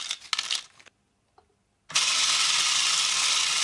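Small steel screws poured from a plastic bag into a 3D-printed drum, the bag crinkling and the screws clattering. About two seconds in, the motor drives the drum, and a steady loud rattle of screws tumbling in the spinning drum sets in; the drum is turning way too fast.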